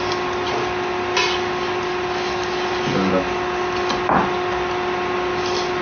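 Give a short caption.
Cooking utensil sounds: a few sharp clinks and knocks of a metal spatula and knife against a frying pan and cutting board.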